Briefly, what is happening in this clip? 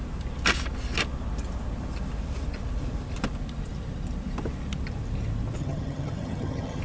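Low, steady car rumble heard from inside the cabin.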